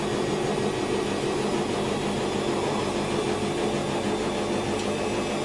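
Steady low mechanical hum with a few held tones, unchanging throughout.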